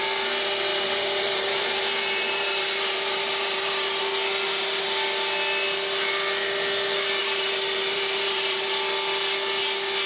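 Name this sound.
table saw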